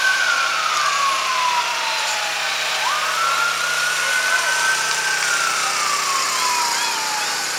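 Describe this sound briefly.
Emergency-vehicle siren sounding a slow wail.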